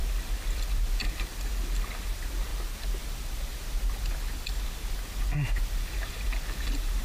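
Low steady rumble of wind on the microphone over open water, with a few faint clicks of metal pliers and a fishing lure as hooks are worked out of a fish's mouth, and a short louder noise about five and a half seconds in.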